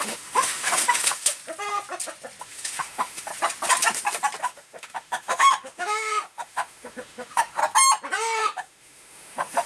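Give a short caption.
Índio Gigante chickens clucking in fast runs of short clucks.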